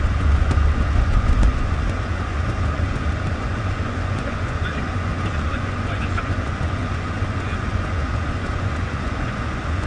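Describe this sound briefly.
Steady in-flight cockpit noise of a Boeing 747.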